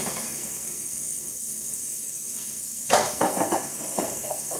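Steady hiss of food sizzling on a hot cooking surface, with a short clatter of knocks from a cooking utensil about three seconds in.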